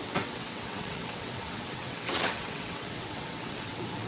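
Paper takeout bag and plastic wrapping rustling as food is unpacked, with a short crinkle about half a second in and a louder brief crackle about halfway through, over a steady hiss.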